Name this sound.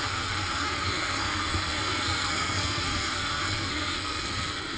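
skis on snow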